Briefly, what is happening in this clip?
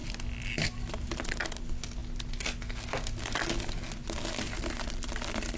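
Blocks of gym chalk being crushed and crumbled between the fingers into a bowl of loose chalk powder: dense, irregular crunching and crumbling.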